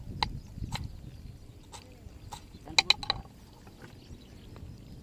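Kitchen knife chopping cabbage on a wooden cutting board: irregular sharp knocks of the blade striking the board, with a quick cluster of three louder ones about three seconds in, then the chopping stops.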